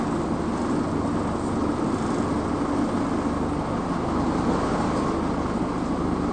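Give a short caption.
Interior running noise of a Southern Class 313 electric multiple unit under way.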